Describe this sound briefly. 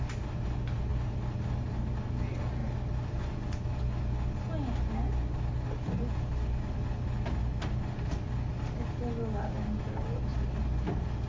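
Scattered knocks and taps of crutches and feet on a wooden practice staircase as a man climbs it, over a steady low hum.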